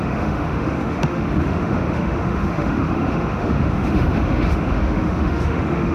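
R46 subway car running on elevated track, heard from inside: a steady rumble of wheels on rail, with two sharp clicks about one and a half seconds in.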